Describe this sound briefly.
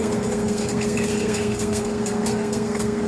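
Biryani liquid boiling in an open pressure cooker on an electric stove, with irregular small ticks and pops over a steady low hum.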